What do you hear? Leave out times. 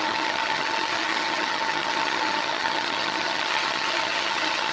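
Jet airliner engines running steadily: an even rush of air with a few held whining tones over it.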